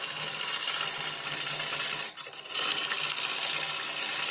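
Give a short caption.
Half-inch bowl gouge cutting into green, wet cherry on a spinning wood lathe while hollowing a bowl.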